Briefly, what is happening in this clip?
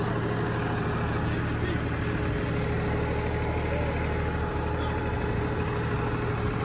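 International Harvester 553 tractor's diesel engine running at idle.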